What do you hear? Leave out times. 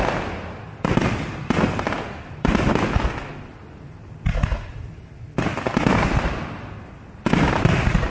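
Aerial firework shells bursting one after another.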